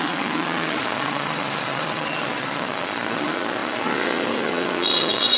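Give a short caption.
Steady road traffic noise with a motor vehicle engine running and passing.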